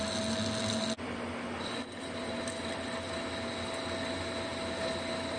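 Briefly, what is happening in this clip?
Metal lathe running under a turning cut, a steady machine hum with a faint whine as the tool takes metal off the spinning workpiece.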